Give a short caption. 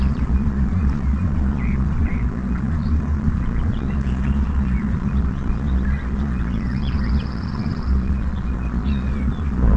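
Open-water ambience: a steady low hum.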